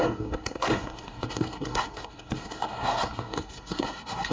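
Small cardboard trading-card box being handled and opened on a wooden tabletop: a string of light taps, scrapes and crinkles, the sharpest about a second in.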